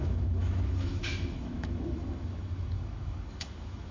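Low steady hum with a few faint clicks and rustles of a plastic LED driver box being handled and set down.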